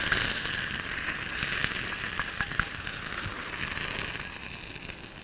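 Oil sizzling in a hot ceramic baking dish just out of the oven: a steady hiss with a few faint crackles, fading slowly.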